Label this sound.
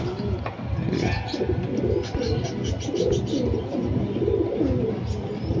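pigeon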